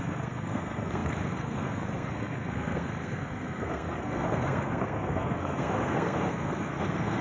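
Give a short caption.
Steady rush of wind buffeting the microphone while riding a motorbike along a road, with the vehicle's running noise underneath.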